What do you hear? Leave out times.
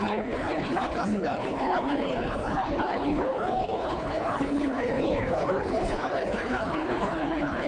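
Many guests chatting at once, a steady hubbub of overlapping voices with no single speaker standing out.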